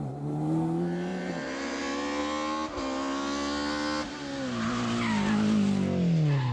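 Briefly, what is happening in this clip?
Rally cars driven flat out on tarmac stages, one clip after another, their engines revving hard and dropping back through quick gear changes.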